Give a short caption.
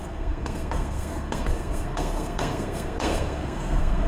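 Stylus pen tapping and scratching on an interactive touchscreen board as handwriting is drawn on it.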